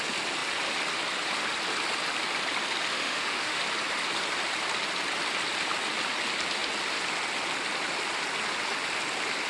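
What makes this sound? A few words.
creek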